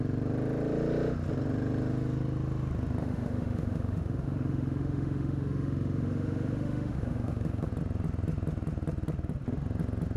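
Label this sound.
motorcycle engine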